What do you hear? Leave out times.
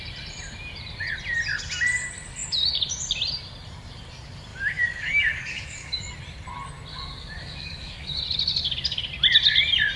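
Several songbirds singing and chirping in a dusk chorus, with overlapping short chirps and trills.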